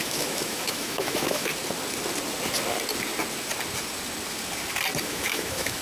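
Dogs nosing and biting at fallen apples on the ground: scattered sharp clicks and crunches, a few about one to one and a half seconds in and another cluster near the end, over a steady background hiss.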